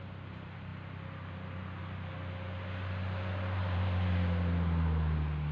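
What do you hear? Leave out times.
An engine passing by.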